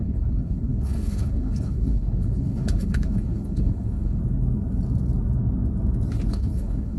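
Steady low rumble of a car cabin, with a few short crisp sounds, the loudest about two and a half to three seconds in, as a bite is taken from a flaky-crusted beef patty held in a paper bag.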